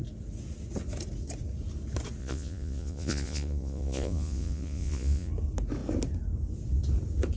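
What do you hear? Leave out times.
Passenger train running, heard from inside the carriage as a steady low rumble.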